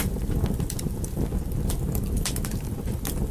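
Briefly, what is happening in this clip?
Wood campfire crackling, with frequent sharp irregular pops, over a steady low rumble.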